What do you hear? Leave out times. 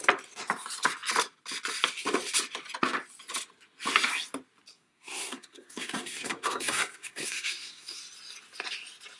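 A bone folder drawn firmly along the folds of a sheet of designer paper, creasing its score lines: repeated short scraping strokes, with the paper rustling as it is handled and turned between them.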